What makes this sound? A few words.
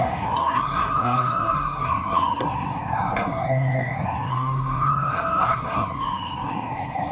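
siren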